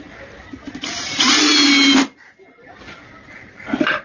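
Cordless drill driving a screw into the board: the motor runs for about a second and cuts off sharply. A couple of sharp knocks follow near the end.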